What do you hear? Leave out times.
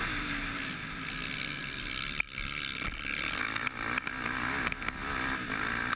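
Motocross bike engine running hard on the track, heard close up from the bike itself.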